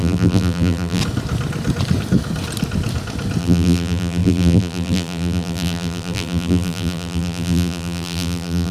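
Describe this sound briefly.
A small engine running steadily with a low rumble.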